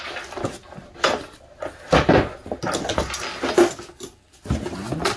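Handling of a canvas tool bag on a table: fabric rustling, with metal clamps clinking and knocking several times, loudest about two and four seconds in.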